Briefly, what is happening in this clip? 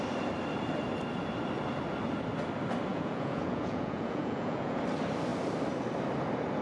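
CRRC-built CTA 7000 Series 'L' train running along the track: a continuous, even rumble of wheels on rail with a few faint steady high tones over it.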